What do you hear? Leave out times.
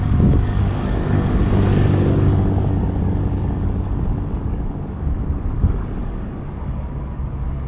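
Steady road traffic noise.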